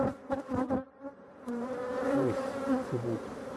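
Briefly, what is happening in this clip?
Honeybees of a large colony buzzing steadily over an open hive.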